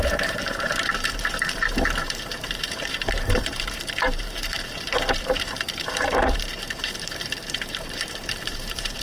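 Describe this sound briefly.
Underwater ambience of faint crackling and hiss with scattered small clicks.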